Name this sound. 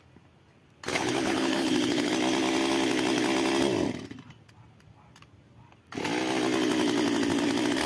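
chainsaw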